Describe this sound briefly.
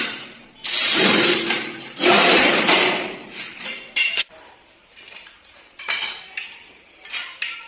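Manual rail tile cutter scoring and snapping strips off a vitrified tile.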